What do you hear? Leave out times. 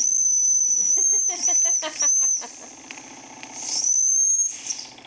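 Steam whistle on a vintage Wilesco toy steam engine's boiler blown in several high blasts.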